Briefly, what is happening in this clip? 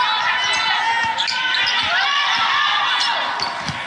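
Basketball dribbled on a hardwood court in an arena, with sharp sneaker squeaks and scattered player and bench voices.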